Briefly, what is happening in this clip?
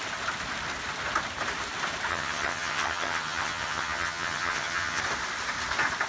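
Hailstones and rain pelting the ground in a heavy hailstorm: a dense steady hiss dotted with sharp ticks of hail striking.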